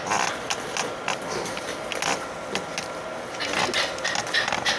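Scattered sharp clicks and short rustles as a small dog shifts and is petted on a person's lap.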